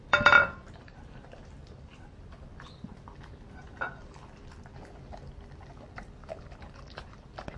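A German Shepherd–Pitbull–Chow mix dog chewing and licking shrimp off a marble cutting board, with scattered small clicks and smacks of teeth and tongue on the stone. About half a second in comes one brief, loud, high-pitched sound.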